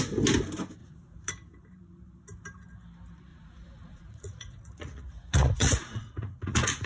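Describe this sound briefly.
Sharp metal knocks and clatter from handling and working the aluminium cylinder head of a Yamaha YZ250F engine on a workbench while its valve springs and retainers are removed.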